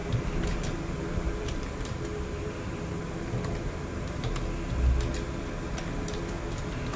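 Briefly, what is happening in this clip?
Typing on a PS/2 computer keyboard: irregular keystroke clicks.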